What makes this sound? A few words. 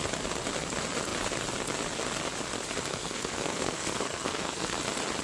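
rain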